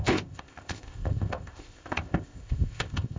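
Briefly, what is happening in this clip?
Double-ended monofilament fyke net being hauled by hand over the side of a small boat: a run of sharp clicks, knocks and splashes as the wet net and line come aboard, over a low wind rumble.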